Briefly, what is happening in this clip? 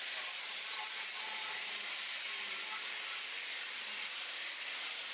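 Angle grinder's abrasive wheel cutting through a steel billet canister, a steady grinding hiss with a faint high whine.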